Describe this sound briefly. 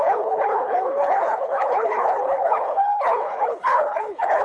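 Hunting hounds baying and howling without pause at a mountain lion held at bay, several voices overlapping.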